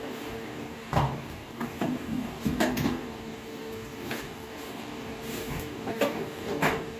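About half a dozen sharp knocks and clunks, spread over the seconds, as a frameless 10 mm tempered-glass sliding shower door is lifted by a suction-cup lifter and set onto its rollers and rail.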